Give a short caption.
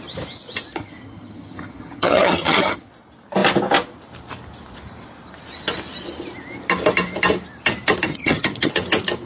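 Hand tools working on an electric jet pump: scattered metal clinks and knocks, with several bursts of rapid clicking from a ratchet wrench turning fasteners on the pump's motor end.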